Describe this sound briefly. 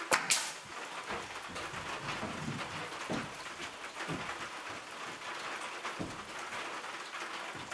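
Rain falling steadily on a metal roof, an even hiss.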